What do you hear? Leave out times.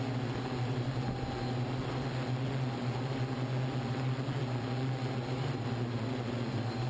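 A multirotor drone's electric motors and propellers whir steadily, heard close up from a camera mounted on the frame.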